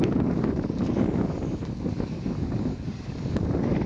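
Wind buffeting the camera microphone: a gusty low rumble that swells and dips throughout.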